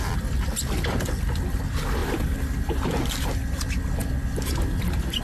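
Steady low rumble of a fishing boat underway at sea, with a few short squeaks and clicks scattered through it.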